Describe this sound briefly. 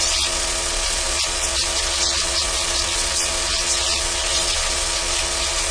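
Steady electrical mains hum and buzz, a stack of constant tones, typical of a ground-loop or interference hum on the audio line, which masks any speech.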